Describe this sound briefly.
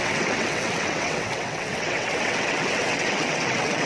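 Small sea waves washing against a rocky shore.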